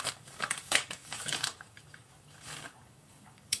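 Plastic food packaging crinkling and rustling as it is handled, in short bursts over the first couple of seconds, then quieter.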